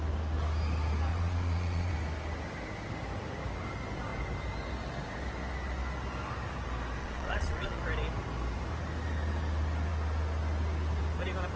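Busy room ambience: background voices over a strong, steady low rumble that eases off for a few seconds in the middle and returns.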